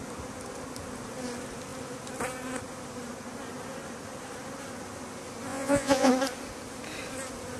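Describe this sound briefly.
A mass of honey bees humming steadily with a continuous drone.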